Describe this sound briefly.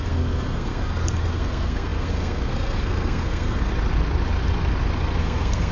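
Steady low engine rumble.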